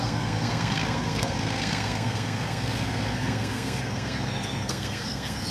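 A motor engine runs with a steady low drone that slowly fades toward the end. A few short, high bird chirps sound over it.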